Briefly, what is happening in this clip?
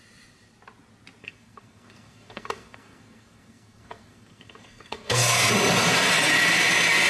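A few knocks and clatters.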